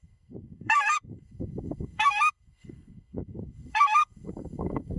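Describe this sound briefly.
Goose call blown by a hunter.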